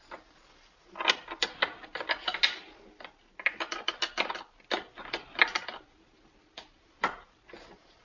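Irregular light metal clicks and taps, in quick clusters, from a wrench being worked on the hydraulic trim hose fitting at the back of a Volvo Penta SX Cobra gimbal housing, where there is little room to swing it.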